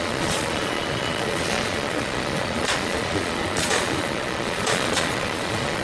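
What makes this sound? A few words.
factory machinery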